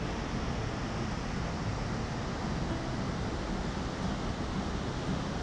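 Kalu waterfall crashing down onto rocks close by: a steady, unbroken rush of falling water.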